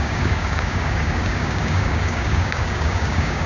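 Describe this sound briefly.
Steady rain falling on tree leaves and grass, with scattered sharper drop ticks through the hiss.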